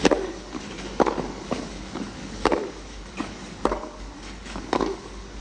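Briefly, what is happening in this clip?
Tennis ball struck back and forth with racquets in a clay-court rally.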